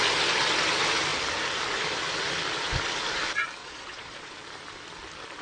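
Chicken and whole tomatoes sizzling in ghee in an aluminium pot, a steady hiss that drops away sharply about three seconds in.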